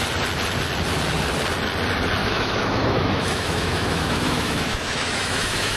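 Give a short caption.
525 hp diesel wood chipper running steadily under load, its spout blasting a dense stream of wood chips that rain down onto the chip pile. Loud and even throughout.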